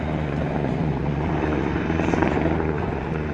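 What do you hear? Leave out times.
Eurocopter Tiger attack helicopter's twin turboshaft engines and rotor running with a steady hum.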